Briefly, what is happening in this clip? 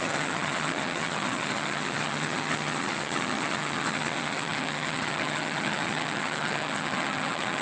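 Small waterfall and cascades on a rocky stream, water rushing steadily over the boulders in a loud, even wash of sound.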